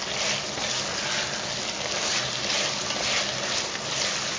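Diced venison sizzling as it fries on high heat in an enamelled cast-iron pot, stirred with a wooden spatula. The steady hiss swells and eases in waves, the sound of the meat being seared to seal it.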